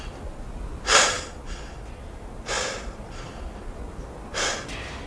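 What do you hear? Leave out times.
A man breathing hard.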